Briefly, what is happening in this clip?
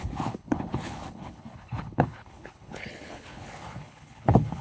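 Manual window-winder handle being rocked back and forth with a microfibre cloth wedged behind it, giving faint cloth rubbing and irregular light plastic clicks.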